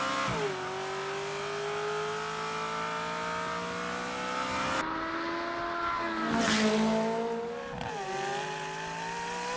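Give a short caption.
McLaren 570S's 3.8-litre twin-turbo V8 accelerating hard through the gears. Its note climbs in pitch and drops sharply at each upshift, over and over, with a couple of sharp cracks.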